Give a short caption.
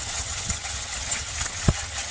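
Rohu fish pieces frying in hot mustard oil in a wok: a steady, high sizzling hiss.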